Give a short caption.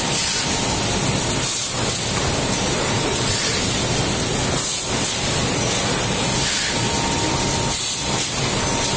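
Egg tray pulp-molding machine running.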